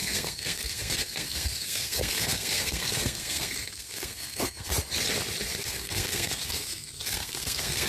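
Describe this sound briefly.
A hand tool scraping and prying in forest soil and dry leaf litter to dig up termite mushrooms, with irregular crackles and scrapes of rustling leaves and earth.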